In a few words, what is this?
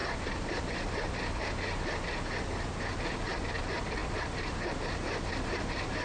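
hand saw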